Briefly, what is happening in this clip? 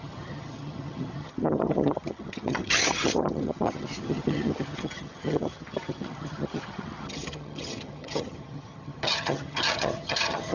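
Hand tools working on steel truck suspension parts: irregular bursts of metallic clicks, clanks and scraping as bolts are worked loose.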